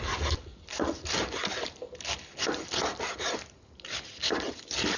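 Chef's knife slicing through napa cabbage kimchi onto a wooden cutting board: a run of short, sharp cuts, about two a second at an uneven pace.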